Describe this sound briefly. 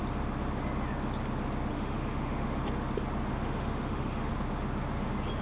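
Narrowboat diesel engine running steadily at cruising speed, an even low hum, with faint bird chirps above it.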